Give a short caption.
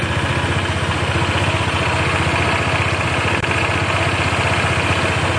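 Honda PCX 160 scooter's single-cylinder engine running steadily with a rhythmic chopping sound likened to a helicopter. This is a reported issue with this engine, one to have checked under warranty.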